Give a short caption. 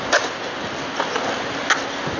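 Skateboard on flat asphalt during hospital flip attempts: urethane wheels rolling, and sharp wooden clacks of the tail popping and the board slapping down.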